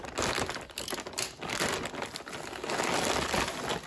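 Clear plastic bag holding metal band clamps crinkling and rustling as it is handled, in a run of uneven crackles.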